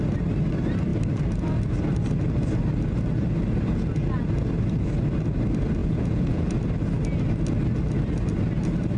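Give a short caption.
Steady, low cabin noise inside a Ryanair Boeing 737 on final approach, with engines and airflow over the extended flaps heard from a window seat beside the wing.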